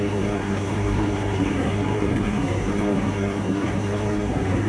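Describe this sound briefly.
John Deere 1-series sub-compact tractor's three-cylinder diesel engine running at a steady speed as the tractor drives over snow.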